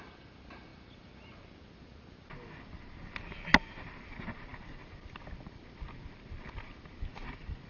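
Footsteps on a stony dirt path, an uneven crunching with small knocks, beginning about two and a half seconds in, with one sharp click a little later.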